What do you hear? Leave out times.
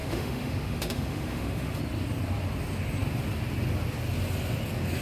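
Oil sizzling in a large aluminium wok over a steady low rumble, with a steel ladle scraping and clacking against the pan.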